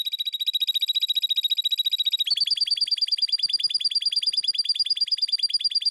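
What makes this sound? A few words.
songbird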